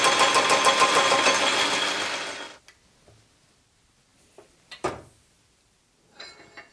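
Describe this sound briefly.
Metal lathe spinning a welded steel flat-belt pulley.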